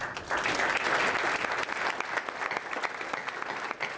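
Audience applauding: many hands clapping together, swelling about half a second in and thinning a little toward the end.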